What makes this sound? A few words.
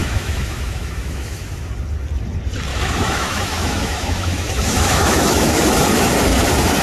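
surf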